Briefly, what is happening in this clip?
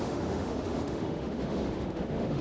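Strong wind buffeting the microphone in a loud, steady rush, with water splashing and rushing past a boat's hull underneath.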